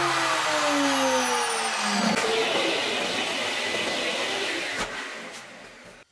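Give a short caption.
CNC router's spindle motor winding down after being switched off.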